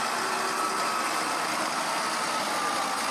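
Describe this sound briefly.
A procession of large farm tractors driving past one after another, their diesel engines running steadily with tyre noise on a wet road.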